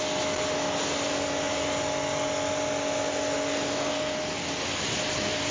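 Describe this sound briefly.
Pressure washer running steadily: a constant hum from its pump motor under the hiss of the water jet striking the car's paintwork as the shampoo is rinsed off.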